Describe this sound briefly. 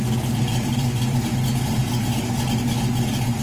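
1971 Chevy Nova's four-barrel-carbureted engine running.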